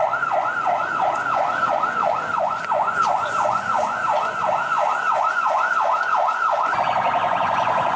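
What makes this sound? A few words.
siren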